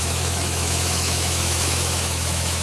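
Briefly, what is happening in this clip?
Kubota B2420 compact tractor's three-cylinder diesel running steadily under load while its tractor-mounted sugarcane leaf mulcher shreds dry cane trash with a steady rushing hiss.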